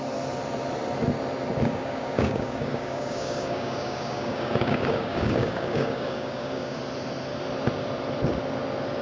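Vacuum cleaner running with a steady motor whine while its hose tool sucks up debris from a shag rug. Scattered crackles and clicks come as bits are drawn into the hose, thickest from about one to six seconds in.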